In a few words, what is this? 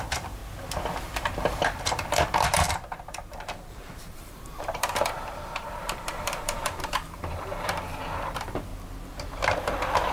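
toy crane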